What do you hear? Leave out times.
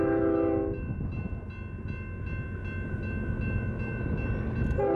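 BNSF diesel freight locomotive's multi-chime air horn blowing long, near-continuous blasts at a grade crossing.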